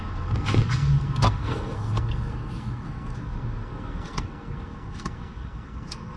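Scattered small metallic clicks and taps of a wrench working the 12 mm nut on a starter's main battery-cable terminal as it is broken loose, over a low steady hum.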